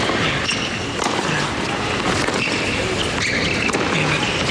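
Tennis rally on a hard court: a few sharp pops of racquet hitting ball, a second or two apart, over the steady hum of a large stadium crowd with scattered calls from the stands.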